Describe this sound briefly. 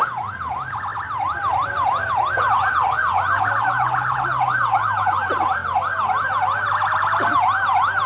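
Police escort sirens sounding together: one in a fast yelp, another in a slower rising-and-falling wail.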